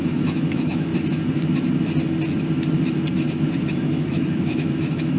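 Steel nib of a Moonman M80 fountain pen scratching faintly across notebook paper in quick, continuous writing. The ink flow keeps up, with no skips.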